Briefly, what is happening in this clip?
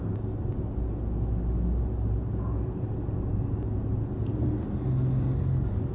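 A low, steady rumble like distant road traffic.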